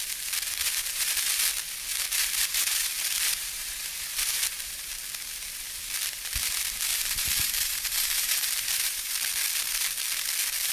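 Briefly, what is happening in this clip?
Crackling static hiss, mostly high-pitched and full of tiny clicks, swelling and dipping unevenly.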